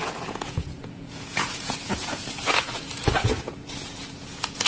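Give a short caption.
Plastic bubble wrap around a protein-powder tub crinkling and rustling as it is handled, in irregular bursts of crackle.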